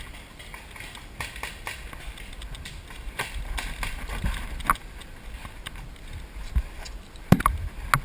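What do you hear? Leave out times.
Paintball markers firing in scattered single shots and short strings: irregular sharp pops, some close and loud, over a low rustle of wind and gear.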